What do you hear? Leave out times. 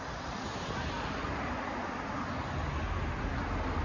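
Road traffic.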